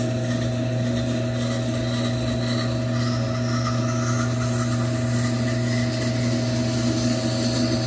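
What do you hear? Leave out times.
Tormek T4 wet grinder running with a steady motor hum while a steel hunting-knife blade is ground on its grindstone, graded coarse to around 100 grit, making a continuous grinding noise.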